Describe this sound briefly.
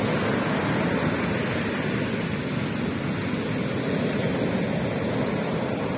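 Ocean surf.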